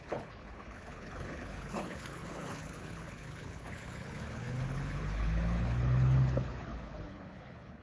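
Small mobile library truck's engine pulling away and driving off, its low hum swelling to its loudest about five and a half to six and a half seconds in, then dropping away as the truck moves off. A couple of brief clicks sound early on.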